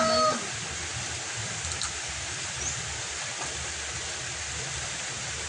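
A rooster's crow trails off in the first half-second. Then a steady outdoor hiss, with a faint click about two seconds in and a short high bird chirp just after.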